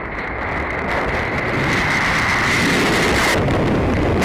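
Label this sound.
wind noise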